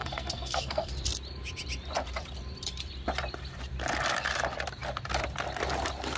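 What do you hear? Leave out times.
A cardboard toy box being handled and opened by hand, with scattered taps and scrapes.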